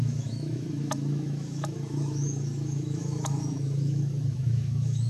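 A steady low engine drone, with faint high-pitched bird chirps over it and three sharp clicks in the first few seconds.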